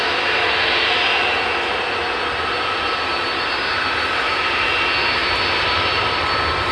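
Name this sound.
jet engine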